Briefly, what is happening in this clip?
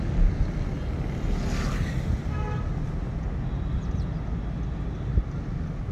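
Road traffic heard from a moving car: engines and tyre noise.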